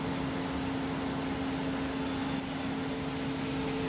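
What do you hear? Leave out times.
Rice mill machinery running: motors, a belt conveyor and an elevator carrying parboiled paddy make a loud, even din with two steady humming tones.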